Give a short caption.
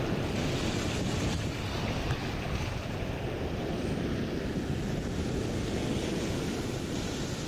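Ocean surf washing in and out around the legs in shallow water, a steady rush of water and foam, with wind noise on the microphone.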